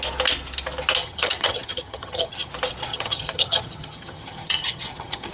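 Irregular light metallic clicks and taps of a milling machine's quill return-spring cover being fiddled loose by hand, then prodded with a screwdriver near the end.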